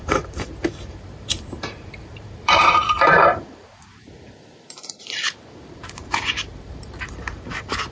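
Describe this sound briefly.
Small metal parts of an engine model kit handled with a hex key and tweezers.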